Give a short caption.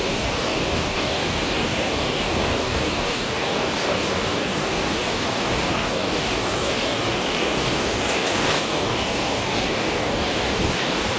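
River water rushing steadily, a constant even hiss with no let-up.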